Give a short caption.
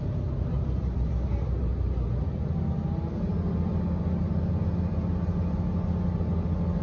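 Inside the cabin of a 2017 Gillig BRT transit bus under way: the engine and drivetrain run steadily over road noise, with a faint whine above them.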